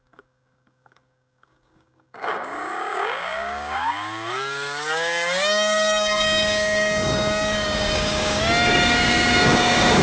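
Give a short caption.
A few faint knocks.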